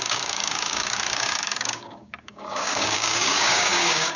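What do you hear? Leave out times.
Knitting machine carriage, coupled to the ribber carriage by its connecting arm, pushed by hand along the needle bed.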